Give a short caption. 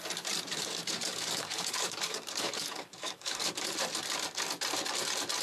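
Rock 'Em Sock 'Em Robots toy being played: a fast, irregular clatter of plastic clicks as the handle controls are jabbed and the robots' arms punch.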